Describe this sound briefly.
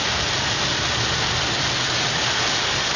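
Heavy rain pelting a small car's roof and windshield, heard from inside the cabin, over a steady low rumble of the car driving on a wet road.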